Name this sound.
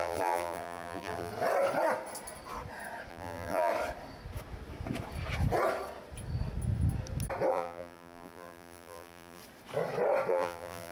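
dog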